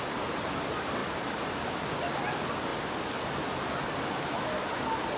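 Steady, even rush of falling and flowing water from a waterfall and its rocky stream.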